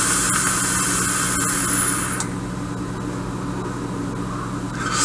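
A vaper draws for about three seconds through a Medusa atomizer with a 0.18-ohm coil, on a Boxer V2 mod firing at 90 watts in power mode: a steady airy hiss. A short breath follows near the end.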